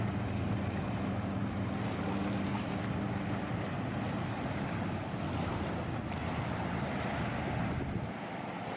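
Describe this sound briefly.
Steady low hum of a cabin cruiser's engine motoring past, under wind rushing on the microphone.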